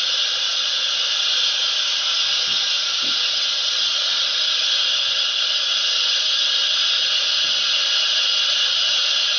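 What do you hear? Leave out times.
Recorded DC-9 jet engine start-up played through small PC speakers set inside a model airliner fuselage: the first engine running as a steady, hissing jet whine.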